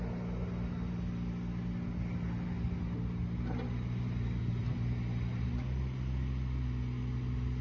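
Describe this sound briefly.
Kubota KX018-4 mini excavator's three-cylinder diesel engine running steadily while the boom, slew and tracks are worked, its note dipping and recovering several times.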